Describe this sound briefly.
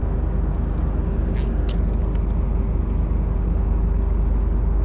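Steady low drone of a ship's engine across the harbour water, with a constant hum running through it and wind rumbling on the microphone.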